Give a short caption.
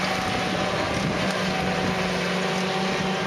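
John Deere tractor's diesel engine running steadily under load as it pulls a digging blade through dry soil, a constant low engine hum.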